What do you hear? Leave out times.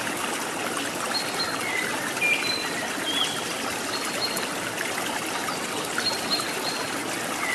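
Steady rush of running water, with short high chirps scattered through it.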